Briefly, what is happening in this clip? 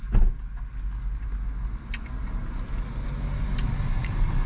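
Low steady hum of an idling vehicle engine, heard from inside a van cabin. A fork clicks and scrapes against a tin as food is eaten.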